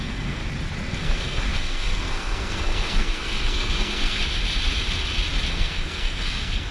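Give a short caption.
Suzuki DR-Z400's single-cylinder four-stroke engine running as the bike is ridden over a rough, stony track, with mechanical rattling from the bike and wind buffeting the microphone.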